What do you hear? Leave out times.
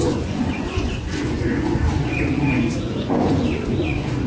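Pigeons cooing steadily.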